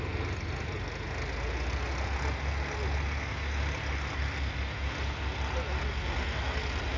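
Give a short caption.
Matbro Mastiff four-wheel-drive Fordson Major conversion's engine pulling discs across the field, a low, pulsing engine note with no breaks.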